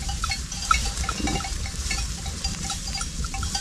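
Small bells on a flock of sheep tinkling faintly and irregularly as the animals move about.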